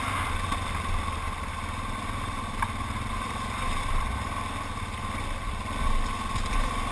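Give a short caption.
Yamaha XT660Z Ténéré's single-cylinder engine running steadily at riding speed under low wind rumble, with a few brief knocks from bumps on the gravel track.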